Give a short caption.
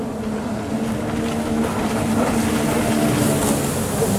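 A pack of jet skis running together at race speed, a steady engine sound.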